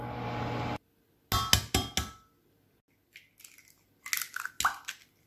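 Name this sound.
egg cracking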